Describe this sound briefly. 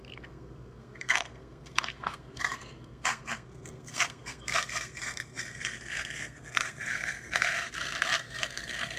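Knife blade slicing EPP foam in a series of short crunching, scraping cuts, trimming away foam a little at a time.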